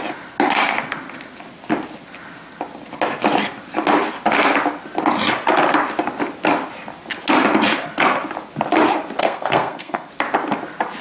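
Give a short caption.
Standard poodle puppy working a Nina Ottosson Dog Casino puzzle: irregular clacks, knocks and scrapes of the plastic drawers and board as she paws and noses at them.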